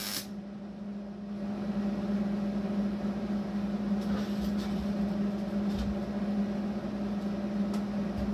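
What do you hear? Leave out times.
MIG welder laying short stitch welds on thin steel to reinforce it.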